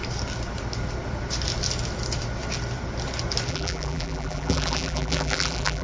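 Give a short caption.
Small plastic zip-lock bags of diamond painting drills crinkling and rustling faintly as they are picked up and set down, the drills shifting inside.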